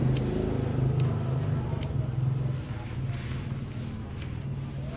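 Bonsai scissors snipping twigs and leaves off a sancang bonsai, a run of sharp snips spaced about a second apart. Under them is a low vehicle-engine rumble that drops off about three seconds in.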